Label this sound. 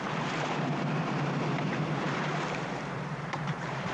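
surf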